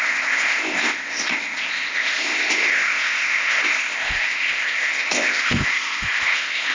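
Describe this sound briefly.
Pieces of fish in a thick sauce sizzling in a frying pan with a steady hiss, while a metal spoon stirs them and clicks against the pan several times.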